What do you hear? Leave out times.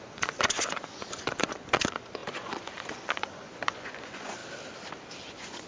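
Nike Zoom Kobe 5 basketball sneakers being moved and handled on carpet.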